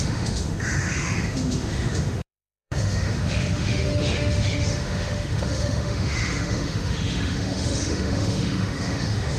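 Birds calling: many short, high, thin chips, with a few lower, harsher calls among them, over a low steady rumble. The sound cuts out completely for a moment shortly before a third of the way in.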